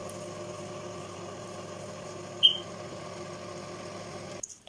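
Microwave oven running with a steady hum, which stops abruptly about four and a half seconds in. A short high tone sounds once about two and a half seconds in.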